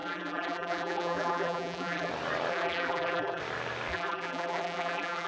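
Van's RV-8 aerobatic planes' 180-horsepower piston engines and propellers running in formation flight. Their pitch glides down, then rises to the loudest point about two and a half seconds in.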